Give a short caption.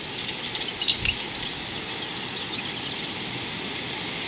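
Daytime bush ambience.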